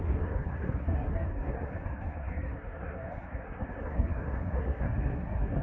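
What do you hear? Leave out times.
Steady low rumble of a moving vehicle's engine and road noise, heard from inside the vehicle.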